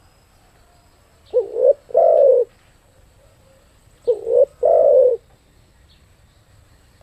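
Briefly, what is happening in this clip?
Spotted dove cooing.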